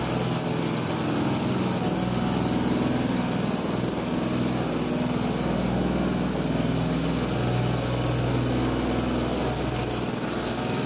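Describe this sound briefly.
Backpack motorized duster running steadily, its small engine humming under a loud hiss of air as it blows disinfectant powder through its hose.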